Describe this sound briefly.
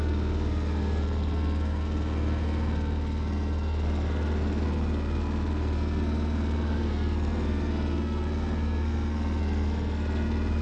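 Single-engine Cessna's piston engine and propeller running steadily in level flight, heard from inside the cabin as an unchanging drone with a strong low hum.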